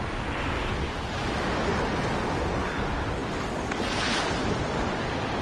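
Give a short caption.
Ocean surf washing and breaking in shallow water close by, with wind buffeting the microphone.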